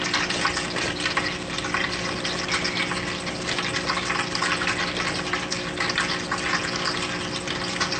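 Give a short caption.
Pet water fountain running: water trickling and dripping steadily over a low, steady pump hum.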